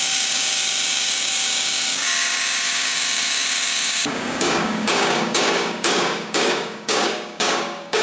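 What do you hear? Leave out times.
Steady harsh buzz of an arc welding aluminum.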